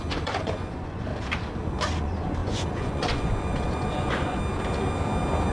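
Steady low outdoor rumble with about seven scattered sharp clicks and knocks, the loudest about two seconds in.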